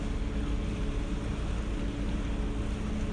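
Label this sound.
boat engine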